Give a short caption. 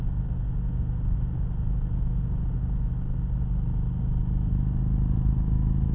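2019 Indian Chieftain Dark Horse's V-twin engine running steadily under way at road speed.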